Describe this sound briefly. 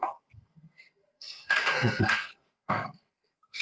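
Kitchen handling sounds: scattered knocks and clinks of pots and utensils.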